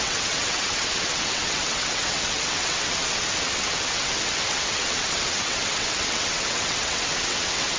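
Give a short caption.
Steady, loud static hiss, like white noise, strongest in the high end.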